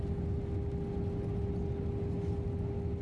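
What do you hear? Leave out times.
Airbus A319 cabin noise during the landing rollout.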